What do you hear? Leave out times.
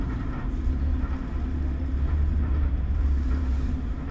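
A passenger ferry's engines run with a steady, loud low drone. Wind rumbles on the microphone over it, cutting in and out.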